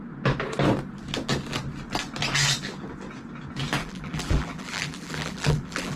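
Cardboard box of a paintball loader being handled and pried open by hand: a run of knocks and clicks, with a short rasping scrape of the packaging a little over two seconds in.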